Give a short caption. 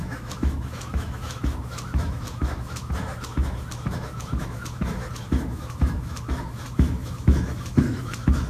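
Jump rope in steady use by a jumper in a 30 lb weighted vest.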